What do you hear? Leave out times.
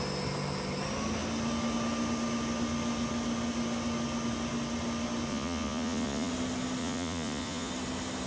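Countertop blender running continuously, puréeing a full jar of chopped green sofrito vegetables.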